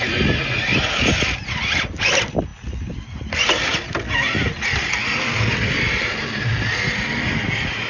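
Electric drive motor and geartrain of a 1/10-scale RC rock crawler whining as it drives over dirt and rocks, the pitch wavering with the throttle and easing off briefly about two and a half seconds in, over rough rumbling handling noise.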